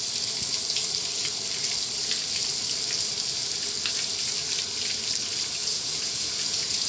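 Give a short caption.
Car wash water spray hitting a surface, a steady unbroken hiss with fine spatter, and a faint steady hum beneath.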